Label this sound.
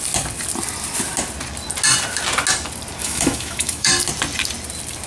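potato masher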